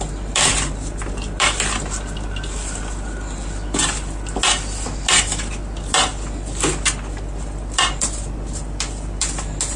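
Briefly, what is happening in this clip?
Orzo pasta salad tossed lightly in a large bowl with a spoon: about twenty irregularly spaced clicks and knocks of the spoon against the bowl.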